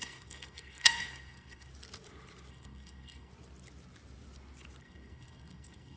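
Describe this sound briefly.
Clear slime being squeezed, stretched and pressed into loose glitter by hand, giving a run of small sticky crackles and clicks.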